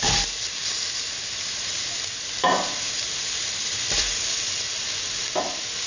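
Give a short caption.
Cauliflower florets, onion and peppers sizzling in hot oil in a steel pan. A spatula scrapes and knocks against the pan as they are stirred.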